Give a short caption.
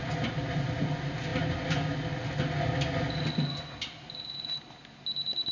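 Miele PT 5136 tumble dryer running.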